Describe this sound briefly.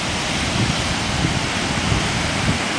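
Ocean surf washing steadily onto a sandy beach.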